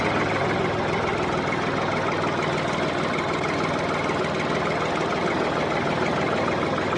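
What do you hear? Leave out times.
Tractor engine running steadily at idle, a recorded engine sound laid over the toy tractors.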